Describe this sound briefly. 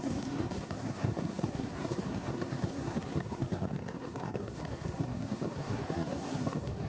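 Outboard engines running hard on a speedboat at speed.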